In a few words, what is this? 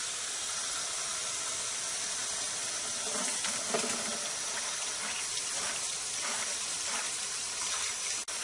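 water tap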